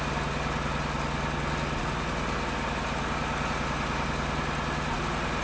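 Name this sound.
forklift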